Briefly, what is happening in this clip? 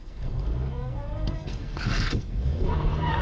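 Car engine running, revving up a couple of times, with a few sharp knocks.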